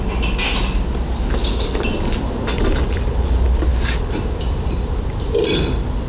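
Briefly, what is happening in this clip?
Scattered light knocks and clinks of wooden planks being handled, over a steady low rumble.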